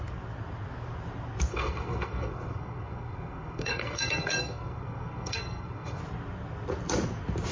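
A few peanuts dropped by hand onto a ceramic china plate: light clicks, then a quick cluster of ringing clinks about four seconds in, and a few more single clinks later.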